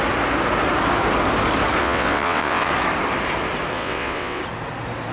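Road traffic noise: a steady rushing sound of a vehicle going by, swelling about one and a half to two and a half seconds in and easing off near the end.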